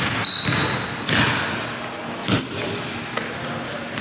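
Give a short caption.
A basketball bouncing a few times on a hardwood gym floor, with short high sneaker squeaks as the players move, in a large gym.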